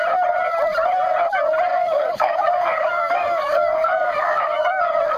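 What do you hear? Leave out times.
A pack of beagles baying together on a rabbit's scent, many howls overlapping into one continuous chorus that starts suddenly.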